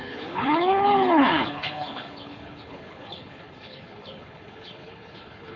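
Cattle mooing: a short loud call, then about a second later a longer moo that rises and falls in pitch.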